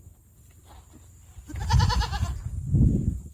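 A goat bleating once, a short quavering call about one and a half seconds in, followed by a low muffled rumble about a second later.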